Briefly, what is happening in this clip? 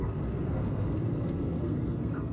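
Boeing 737-900ER's CFM56-7B engines in reverse thrust during landing rollout, heard from inside the cabin.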